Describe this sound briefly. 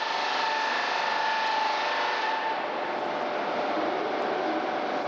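Autopulit automatic polishing machine running, its motor-driven polishing heads giving a steady mechanical hum with a whine.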